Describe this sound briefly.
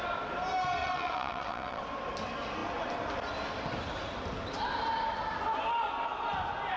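Futsal ball being kicked and bouncing on a hard indoor court, with repeated sharp thuds that echo around a sports hall.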